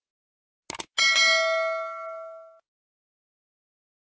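Two quick clicks, then a single bell-like ding that rings and fades away over about a second and a half.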